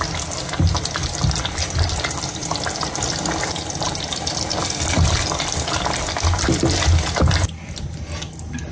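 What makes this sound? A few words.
simmering pot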